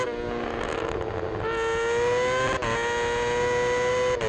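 Racing sportbike engine held at high revs on track, a loud steady high-pitched howl heard through a side-mounted onboard action camera, with wind rush. The note wavers slightly and breaks briefly a couple of times, near the middle and near the end.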